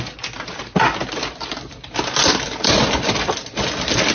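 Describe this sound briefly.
Clear plastic bags of styrene model-kit sprues crinkling as they are handled, with the hard plastic parts clicking and knocking against each other and the bench several times.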